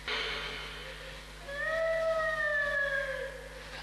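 A faint, drawn-out cry of about two seconds starting near the middle, rising briefly and then slowly falling in pitch.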